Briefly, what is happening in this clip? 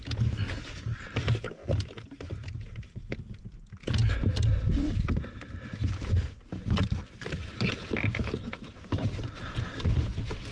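Hands working a tight-fitting rubber coolant hose onto a heater core pipe under a car dashboard: irregular knocks, clicks, rubbing and rattling, with a few brief pauses.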